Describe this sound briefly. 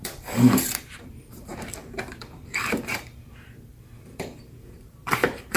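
Cardboard box being unsealed and its lid flap pulled open: scattered rustles, scrapes and sharp taps of the cardboard.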